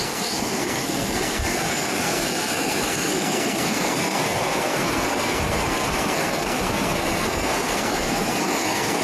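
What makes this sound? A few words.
stream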